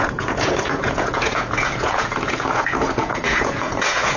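Printed plastic wrapper crinkling as it is peeled and torn off a 5 Surprise Mini Brands capsule ball, with small clicks and clatter of hard plastic.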